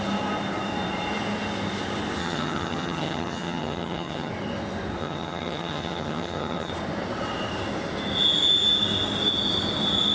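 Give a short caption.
A train rolling past, its steel wheels rumbling on the rails with steady clatter.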